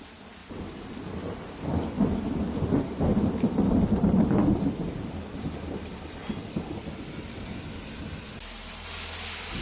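Thunder: a rumble that builds from about half a second in into loud crackling peals near the middle, then rolls away. Steady rain hisses underneath.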